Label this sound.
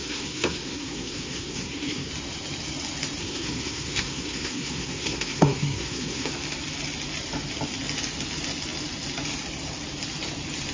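chopsticks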